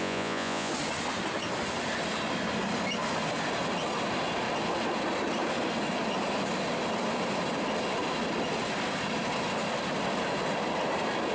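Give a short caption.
The cars of a long BNSF freight train rolling past at close range: a loud, steady noise of steel wheels running on the rails.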